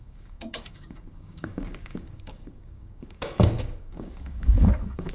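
Moving boxes and the things in them being handled and set down: a run of light knocks and clicks, then two heavy thuds about three and a half and four and a half seconds in.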